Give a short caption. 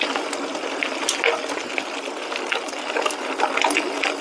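Mountain bike rolling along a dirt singletrack: the tyres crunch and crackle over the ground, with scattered sharp clicks and rattles from the bike.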